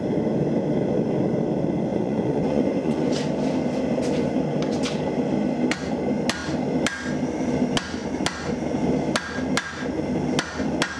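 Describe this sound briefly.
Propane forge burner running with a steady rush as a steel bar heats.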